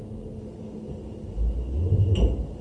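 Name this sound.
footsteps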